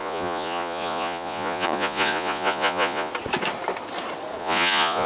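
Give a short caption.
Hands working a large raw beef joint on a metal baking tray: a run of quick slaps and taps on the meat.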